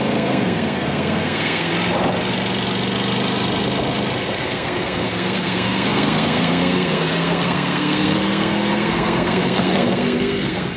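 Sport motorcycle engine heard from the rider's seat while riding, over heavy wind noise: the revs rise and fall quickly at the start, hold steady, then climb slowly through the second half as the bike pulls harder. The sound cuts off abruptly at the very end.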